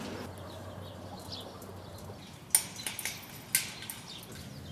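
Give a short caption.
Metal clinks, taps and rattles of a steel wire bird cage being fastened together by hand, in scattered bursts.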